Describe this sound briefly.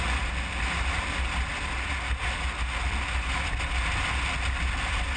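Kawasaki KLR 650 dual-sport motorcycle's single-cylinder engine running steadily at cruising speed, with wind rumbling on the microphone.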